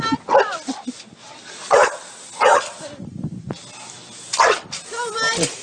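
A bulldog barking: about four short barks spread through the few seconds, with quieter stretches between them.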